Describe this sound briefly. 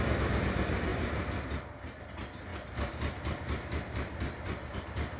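A 1994 Ford F-150's 302 V8 is cold-started in deep cold after months of sitting. The starter cranks briefly.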